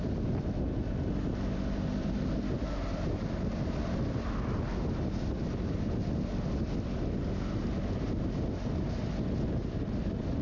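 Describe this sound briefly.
Steady wind rush buffeting a helmet-mounted action camera's microphone at riding speed. Beneath it, a BMW R 1250 GS's boxer-twin engine runs steadily.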